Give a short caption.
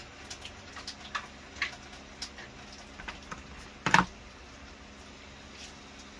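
A kitten pawing and pushing at a plastic cat flap: irregular clicks, taps and rattles of the flap.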